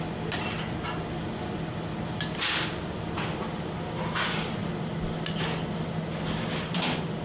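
A few light, scattered clinks of a small utensil against glass bowls and a plate, the loudest about 7 seconds in, over a steady low hum.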